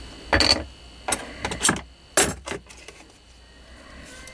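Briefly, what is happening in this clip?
Scattered clicks, taps and rustles of a bare motor armature and stiff insulating paper being handled.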